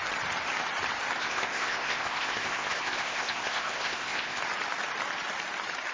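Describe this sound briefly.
Applause: many hands clapping together, swelling in quickly, holding steady.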